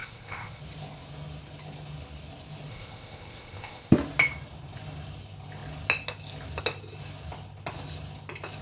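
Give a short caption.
A spoon clinking and scraping against a bowl as icing sugar and water are stirred into a thin icing.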